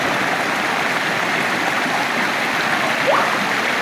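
Shallow rocky stream rushing steadily over and between boulders, a continuous even water noise.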